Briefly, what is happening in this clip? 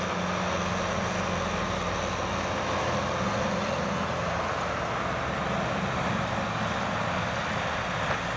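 Kubota M6040SU tractor's diesel engine running steadily under load while its rear rotary tiller churns through dry soil.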